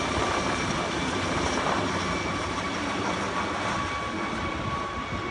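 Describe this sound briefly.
Air ambulance helicopter taking off and climbing away overhead: loud rotor noise with a steady high turbine whine, gradually fading as it departs.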